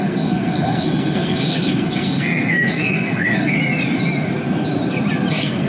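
Birds chirping in short, scattered high calls over a faint, low, steady rumble of outdoor background noise.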